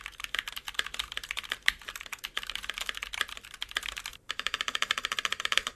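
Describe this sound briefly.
Mechanical keyboard typing on a hot-swap polycarbonate Think6.5 with a 4.5 mm polycarbonate plate, fitted with stock Naevy tactile switches: fast two-handed typing with UHMWPE stems.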